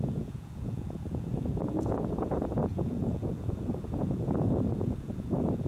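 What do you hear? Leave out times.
Wind buffeting the microphone.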